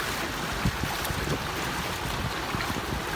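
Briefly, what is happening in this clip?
Steady rushing and splashing of shallow seawater as a person wades through it in a narrow channel, feet sloshing through the water.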